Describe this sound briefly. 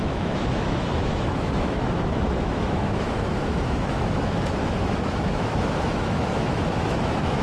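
Ocean surf washing over a rocky shore platform: a steady, even rush of water with no distinct breaks, with some wind on the microphone.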